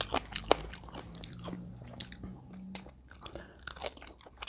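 Close-up eating sounds of crispy fried chicken: irregular sharp crunches of bites into the cornflour and breadcrumb coating, with chewing in between.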